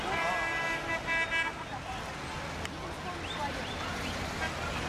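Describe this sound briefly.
Voices of people talking and shouting over steady city traffic.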